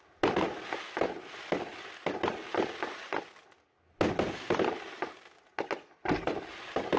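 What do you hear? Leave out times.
Aerial fireworks firing and bursting in rapid succession, sharp bangs overlapping with crackling stars.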